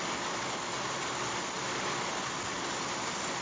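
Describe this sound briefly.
A steady motor hum with a constant hiss of air, from the air compressor and airbrush in use.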